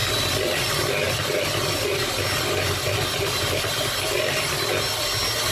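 Electric hand mixer running steadily, its twin beaters whipping egg yolks into beaten egg whites and sugar for a sponge cake batter.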